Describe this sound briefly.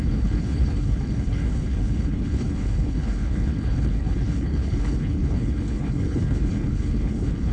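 Cabin noise of a jet airliner on final approach: a steady low rumble of engines and airflow.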